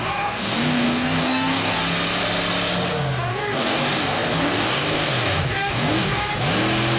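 Illuminator monster truck's engine revving hard, its pitch climbing and dropping several times as the throttle is worked, with a loud rushing exhaust noise from about half a second in.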